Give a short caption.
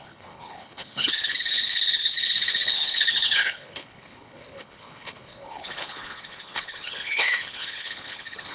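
Guira cuckoos calling.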